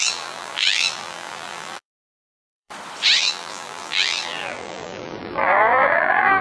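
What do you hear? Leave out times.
California scrub jay calls from a field recording: three short calls at normal speed, a brief gap, two more.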